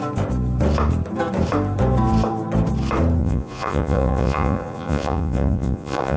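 Chef's knife chopping and dicing red onion on a wooden cutting board: a steady run of knife strikes against the board, about two a second.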